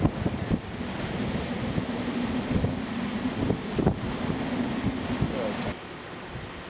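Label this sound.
wind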